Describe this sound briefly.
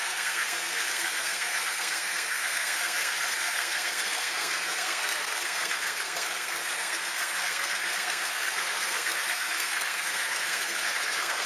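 Miniature park railway train running close by.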